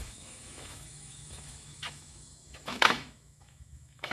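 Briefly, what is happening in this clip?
Footsteps on a hollow wooden deck and plywood subfloor: a few separate heavy thumps at uneven spacing.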